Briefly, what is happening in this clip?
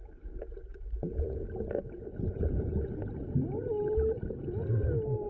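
Muffled sound recorded under the water's surface.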